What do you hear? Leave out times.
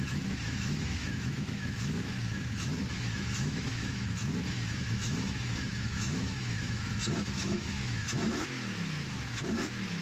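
The freshly built BMW M60B44 hybrid V8 is cranked on the starter for its first start.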